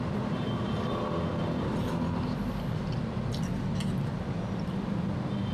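Steady low background hum, with two faint clicks a little after three and about three and a half seconds in.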